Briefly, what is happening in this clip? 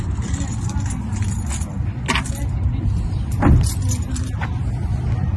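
Handling noise from a hand-held phone.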